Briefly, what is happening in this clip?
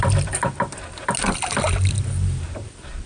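Small wooden boat on the sea, water moving against the hull, with scattered knocks and ticks as a longline is hauled in by hand over the gunwale.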